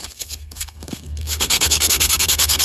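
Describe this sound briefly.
Walrus ivory being hand-sanded with folded sandpaper: runs of quick back-and-forth scratchy strokes, broken by short pauses.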